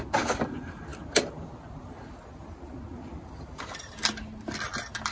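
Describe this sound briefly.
Hands handling a PVC drain cleanout and a rubber inflatable pipe test plug.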